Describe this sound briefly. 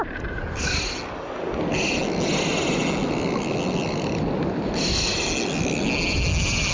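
Fly reel's drag buzzing in three long spurts as a hooked giant trevally pulls line off it, over steady wind noise on the microphone.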